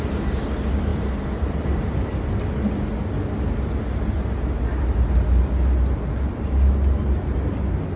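A car driving past near the start, over a steady low rumble that swells a couple of times.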